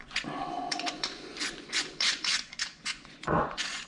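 Blue paper shop towel crinkling and rubbing as gloved hands wipe residual brake fluid off a motorcycle front brake master cylinder, in quick irregular strokes. A dull knock about three and a half seconds in.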